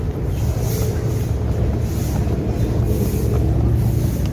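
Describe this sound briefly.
Steady low rumble of wind buffeting the microphone of a camera carried at walking pace.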